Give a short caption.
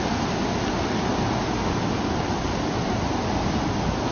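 Steady, even hiss of background noise.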